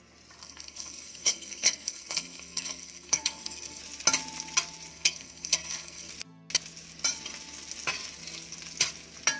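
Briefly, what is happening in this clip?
Sliced garlic sizzling in hot olive oil in a stainless steel wok, stirred with a metal spoon that clicks and scrapes sharply against the pan many times.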